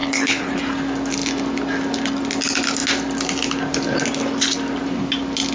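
Eating boiled snow crab legs: short snapping and clicking sounds of shells being cracked and picked apart by hand, and chewing, with a quick flurry of snaps about two and a half to three seconds in. A steady low hum runs underneath.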